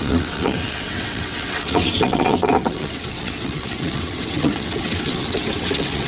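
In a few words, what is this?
wet grinder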